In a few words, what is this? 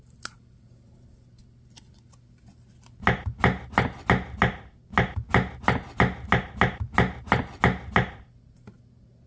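knife chopping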